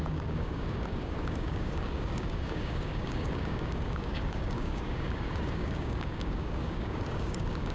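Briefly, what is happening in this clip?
Steady rush of rain and wind on an action camera's microphone, with a low rumble underneath and faint scattered ticks.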